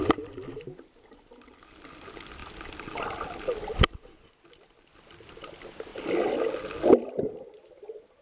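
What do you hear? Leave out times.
Water heard by an underwater camera while snorkelling.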